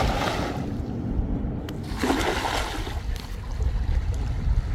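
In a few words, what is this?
water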